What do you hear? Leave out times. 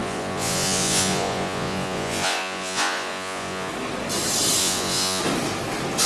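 Factory-floor noise from a golf club assembly line: a steady machine hum with stretches of hiss and a few sharp metallic knocks.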